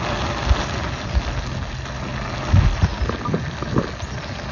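Ramen broth boiling in a pan on a camp stove: a steady bubbling hiss, with a few dull low thumps, the loudest about three seconds in.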